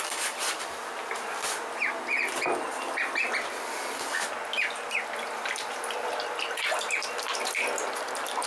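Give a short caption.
A brood of Khaki Campbell ducklings peeping in short, high chirps while they paddle and splash in shallow water in a bathtub, with small drips and splashes throughout.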